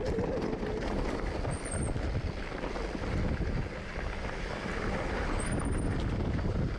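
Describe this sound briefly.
Mountain bike riding down a dry, rough trail: tyres on dirt and stones, and the bike clattering over bumps in many short knocks, with wind rumbling on the microphone.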